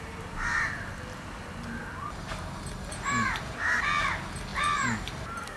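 Crows cawing: about five short harsh caws, two early on and a run of three in the second half, over a low steady background.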